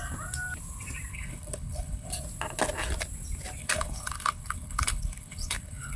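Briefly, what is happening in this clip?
Chickens clucking, with a rooster crowing, over scattered sharp clicks and knocks from handling food.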